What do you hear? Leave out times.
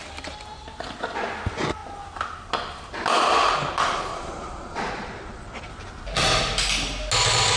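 Metallic clanks, taps and knocks of hand work on a car's wheel, a dozen or so sharp strikes with short ringing tails.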